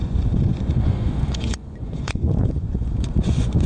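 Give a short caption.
Wind rumbling on the microphone of a small camera on a kayak out on choppy sea, with a few small knocks.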